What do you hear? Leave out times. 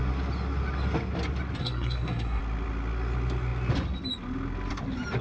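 John Deere 310E backhoe's diesel engine running under working load.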